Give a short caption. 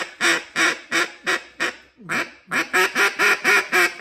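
Handmade bocote-wood duck call blown in four long runs of rapid quacks, each run starting loud and trailing off.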